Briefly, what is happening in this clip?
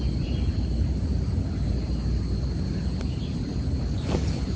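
Outdoor ambience of insects chirring steadily in a high-pitched, pulsing chorus over a low steady rumble.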